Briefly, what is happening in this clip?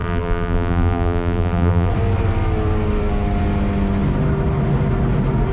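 Chevrolet Camaro touring car's V8 racing engine at high revs, heard from inside the stripped race cabin.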